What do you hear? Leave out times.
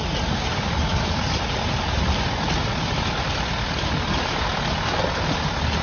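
Open safari jeep driving along a rough dirt track, heard from the rear seats: a steady low rumble of engine and tyres on the uneven ground.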